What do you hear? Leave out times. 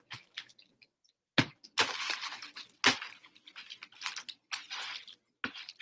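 Plastic candy wrappers crinkling and rustling in irregular bursts as hands dig through a heap of wrapped candy on a tabletop.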